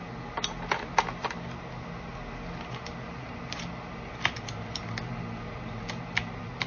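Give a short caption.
Keys on a Keychron K8 Pro mechanical keyboard being pressed: scattered clacks, some single and some in short quick runs.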